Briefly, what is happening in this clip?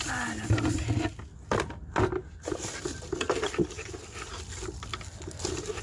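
Hands rustling and pressing dry leaves, moss and soil in a small terrarium.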